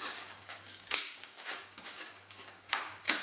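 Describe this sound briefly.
Foamboard and Depron parts of a model plane being pressed and slotted together by hand: irregular sharp clicks, taps and light scraping of foam.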